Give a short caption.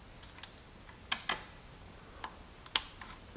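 Irregular sharp plastic clicks, about eight, as the red safety clips on a Jeep 4.0L straight-six's fuel injector connectors are pried up one by one with a screwdriver.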